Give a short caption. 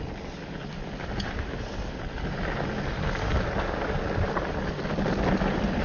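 Wind buffeting the microphone and mountain-bike tyres rumbling over a dirt downhill trail, a rushing noise that swells and eases with speed, with a few sharp clicks from the bike.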